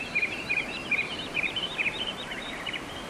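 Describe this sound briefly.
A songbird singing in a repeating pattern.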